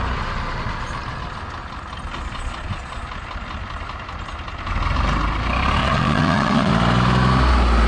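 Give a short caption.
Dewan tractor's diesel engine running as it hauls a loaded sugarcane trolley.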